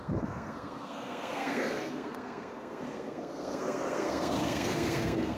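Road traffic passing close by: two vehicles swell up and fade away, the second louder and with a steady engine hum in it, after a low thump about half a second in.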